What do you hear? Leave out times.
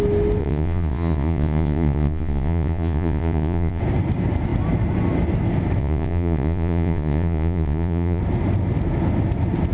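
Airbus A321 jet engines at takeoff thrust heard from inside the cabin over the wing: a loud, steady, low-heavy noise through the takeoff roll, lift-off and climb-out.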